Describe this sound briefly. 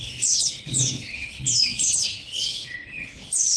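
Buxtoni white-eye (pleci) calling on and on in a cage.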